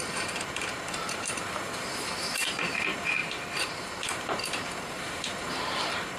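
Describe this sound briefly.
Light, irregular metallic clicks and clinks of a motorcycle intake camshaft and its cam chain and sprocket being handled and seated in a Triumph Daytona 675 cylinder head.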